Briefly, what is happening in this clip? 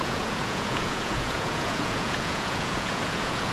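Shallow mountain stream running over rocks and stones, a steady, even rush of water.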